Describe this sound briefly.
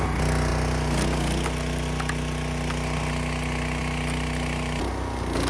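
Timberwolf TW-5 HD log splitter at work: its small gas engine runs steadily while the hydraulic ram forces logs through the splitting wedge. The wood cracks and splinters in a crunchy, irregular stream. The engine note shifts several times as the load changes.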